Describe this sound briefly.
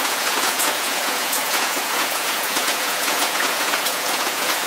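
Heavy rain falling steadily, with a dense patter of single drops striking nearby surfaces.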